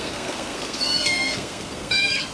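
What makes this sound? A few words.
ocean waves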